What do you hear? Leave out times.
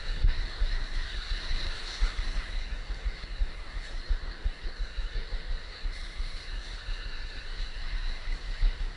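Shallow surf washing and churning around the waterline, heard close up through an action camera, with a steady low rumble of moving water. Several sharp knocks from handling.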